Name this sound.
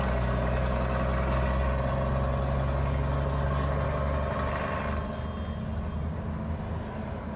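truck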